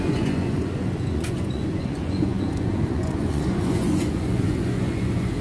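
Steady low rumble of road traffic, with a couple of faint clinks of a metal spoon on a ceramic plate.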